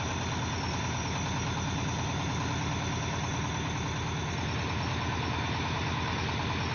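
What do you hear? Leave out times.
Electric starter cranking a paddy-field boat tractor's 20-horsepower single-cylinder diesel engine.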